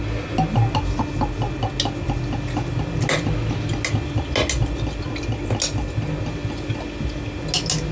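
Aperol poured from the bottle over ice in a wine glass: a quick run of soft glugs early on, then a handful of sharp clicks as the ice cracks and shifts against the glass.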